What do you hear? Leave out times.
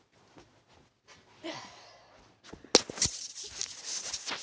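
Handling noise of a phone picked up after being dropped: its microphone is rubbed and bumped.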